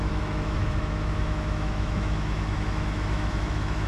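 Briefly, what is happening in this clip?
Engine of a large self-propelled pumpkin harvester running steadily, an even low hum that does not change.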